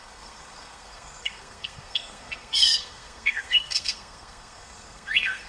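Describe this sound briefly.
Birds chirping and tweeting: many short, high, quick calls one after another.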